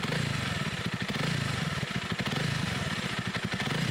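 Honda CRF300 motorcycle's single-cylinder four-stroke engine idling at a steady speed, its exhaust beating in rapid, even pulses.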